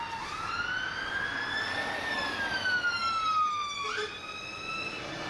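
Fire engine siren wailing, its pitch sweeping slowly down, up and down again, with a quick upward sweep about four seconds in. A steadier tone comes in near the end.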